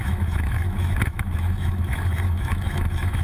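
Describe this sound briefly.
Steady low rumble of wind buffeting and road vibration picked up by a GoPro HERO960 mounted on a moving bicycle, as the bike rolls along city streets.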